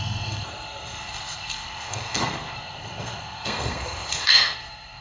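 Handling noise from a PVC-cased battery pack being picked up: a few light rustles and clicks, then one sharp knock near the end, over a faint steady electrical buzz.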